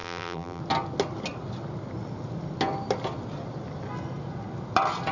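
A metal ladle clinking and scraping against the side of an aluminium stockpot as sauce is spooned up and poured back over the meat: a few sharp clinks about a second in, two more about three seconds in and the loudest near the end, over a steady hiss.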